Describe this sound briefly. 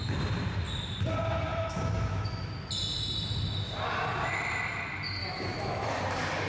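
Basketball bouncing on a hardwood gym floor during play, with players' shouts echoing in a large indoor hall.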